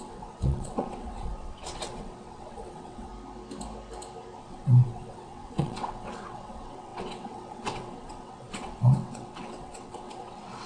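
Scattered light clicks of a computer keyboard and mouse, with two short low thumps about four and a half and nine seconds in.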